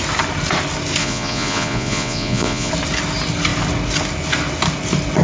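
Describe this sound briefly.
Wooden spoon stirring a moist lentil-and-bulgur köfte mixture in a metal tray.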